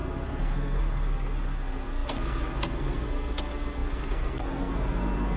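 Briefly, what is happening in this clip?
Backhoe loader's diesel engine running steadily as heard from inside the cab while the machine drives, its pitch shifting a little with speed.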